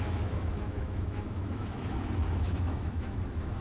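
Steady low rumble of a vehicle running, from an added street-ambience soundtrack.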